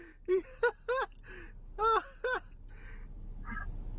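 A man's voice in short, separate bursts with no clear words. Then a steady rush of background noise builds over the last second or so.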